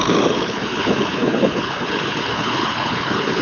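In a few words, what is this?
tractor engine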